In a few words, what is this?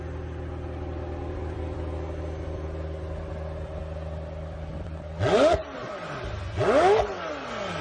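car engine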